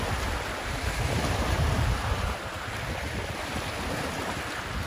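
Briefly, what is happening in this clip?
Wind buffeting the microphone in uneven gusts over small lake waves lapping and washing onto the shore.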